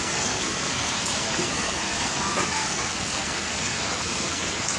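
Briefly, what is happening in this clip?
A steady, even hiss like rain falling, with scattered light ticks over it.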